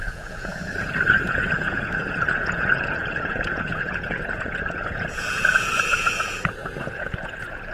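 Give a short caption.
Scuba diver breathing underwater through a regulator.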